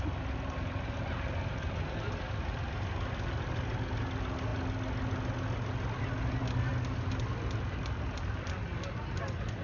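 Farm tractor engine running slowly at a steady low hum as it tows a parade float past close by, with light sharp clicks in the last few seconds and people chattering behind.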